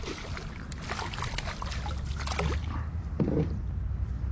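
Hooked redfish splashing and thrashing at the water's surface beside the boat as it is brought in. The splashing dies out after about three seconds.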